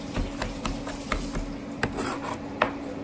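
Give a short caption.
Chef's knife mincing garlic on a cutting board.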